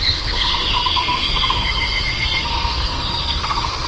Bird sounds, Crowing sounds, Morning road in the mountains